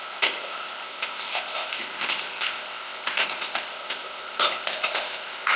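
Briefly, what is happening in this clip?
Typing on a laptop keyboard: uneven runs of soft key clicks with a few sharper, louder key strikes scattered through.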